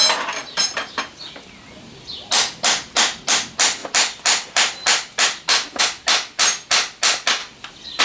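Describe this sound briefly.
Farrier's hammer striking horseshoe nails into a horse's hoof, sharp metallic taps.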